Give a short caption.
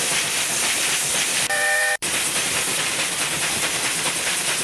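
South African Railways class 19D steam locomotive running with a goods train, heard from the footplate: a steady rush of steam and running noise.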